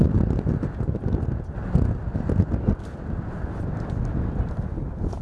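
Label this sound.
whistle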